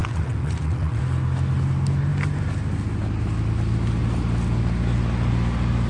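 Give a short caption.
A steady low motor hum with a few faint clicks over it.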